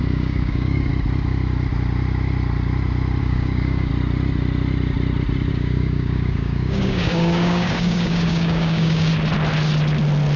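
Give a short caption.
Yamaha MT-09's 847 cc inline three-cylinder engine idling steadily.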